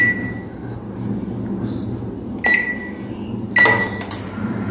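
Microwave oven set to preheat, running with a steady low hum, and giving three short high beeps from its controls: one at the start and two more about a second apart past the middle.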